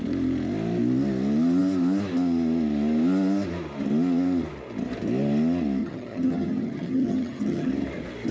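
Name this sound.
dirt bike engine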